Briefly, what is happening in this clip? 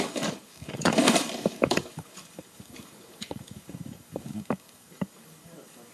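Handling noise from unpacking a kit out of a moulded plastic carrying case.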